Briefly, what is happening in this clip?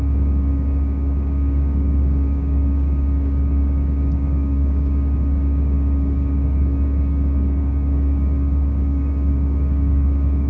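Airbus A320 jet engines running at climb thrust just after takeoff, heard inside the cabin: a loud, steady rumble with a constant hum.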